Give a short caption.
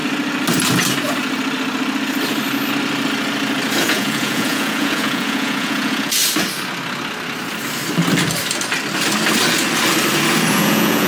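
Garbage truck's diesel engine running steadily.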